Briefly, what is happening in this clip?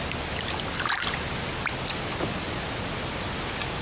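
Canoe paddle strokes in lake water.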